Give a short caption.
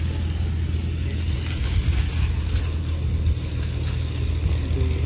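A steady low rumble, with a fainter even hiss above it.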